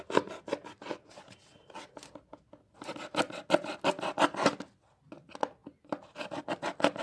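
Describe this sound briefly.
Snap-off blade craft knife (radium cutter) cutting through a cardboard box, in bursts of quick scraping strokes separated by short pauses.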